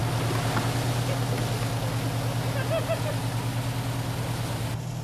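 Fire engine's engine running steadily, a low hum under a loud rushing hiss; the hiss falls away near the end while the engine keeps running.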